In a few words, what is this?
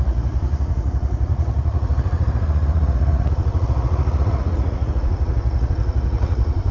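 motorcycle engine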